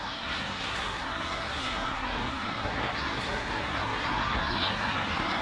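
Rushing wind and vehicle noise from moving along a street, growing steadily louder, with no clear engine note standing out.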